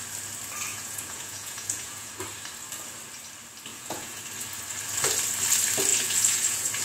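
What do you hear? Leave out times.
A coconut-oil tadka of mustard seeds, garlic, curry leaves and chillies sizzling faintly in a small pan off the flame.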